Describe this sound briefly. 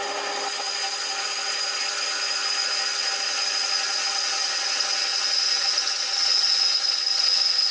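Horizontal metal-cutting bandsaw cutting through steel angle iron.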